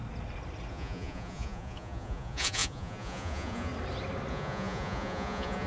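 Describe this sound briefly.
Steady low outdoor rumble.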